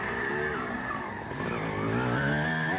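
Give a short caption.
Motocross dirt bike engines revving hard, the pitch climbing and dropping again and again as the bikes accelerate, shift and back off.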